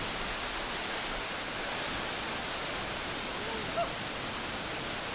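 Waterfall pouring over rock into a pool: a loud, steady rush of water.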